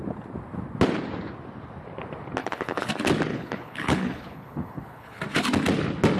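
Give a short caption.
Aerial fireworks finale.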